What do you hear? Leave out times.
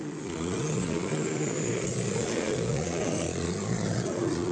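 Mahindra jeep's engine revving as it crawls over a rutted dirt off-road trail.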